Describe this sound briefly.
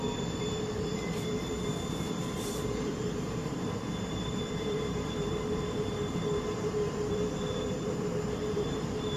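Wheels of a Norfolk Southern maintenance-of-way camp train's cars rolling past on a sharp curve: a steady rumble with sustained shrill flange squeal from the wheels grinding the rail in the curve.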